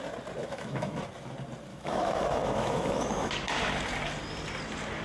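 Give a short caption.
Skateboard wheels rolling over stone paving, with several sharp clacks of the board's tail popping and the board landing, spread through the clip.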